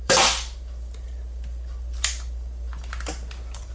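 Spring-powered airsoft Desert Eagle pistol firing a single shot about a third of a second in: one sharp snap with a short ring. A few much fainter clicks follow later.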